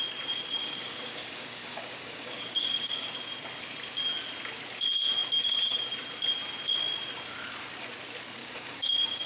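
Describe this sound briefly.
Steel kung fu iron training rings worn on the forearms clinking against each other as the arms move, each knock ringing briefly with a bright metallic tone. The clinks come irregularly, sometimes singly and sometimes several in quick succession.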